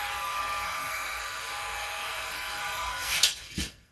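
Electric hair clippers buzzing steadily against the hair. The buzz cuts off a little over three seconds in and is followed by two sharp knocks.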